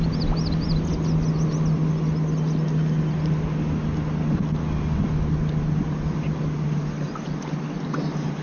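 Small electric trolling motor on a boat humming steadily, cutting out near the end, over wind rumble on the microphone. A few short bird chirps come near the start.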